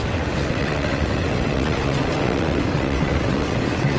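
Enclosed autorack freight cars rolling past close by: a loud, steady rumble of steel wheels on rail, with faint knocks over the rail joints.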